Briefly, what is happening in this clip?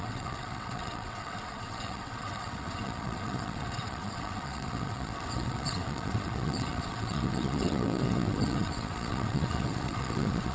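Wind and road noise from a bicycle rolling along a wet paved path, picked up by a handlebar-mounted GoPro Hero 2.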